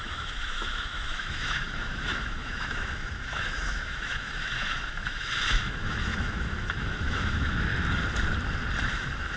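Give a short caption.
RS100 sailing dinghy under way: wind buffeting the action camera mounted on board over the rush and slap of water along the hull.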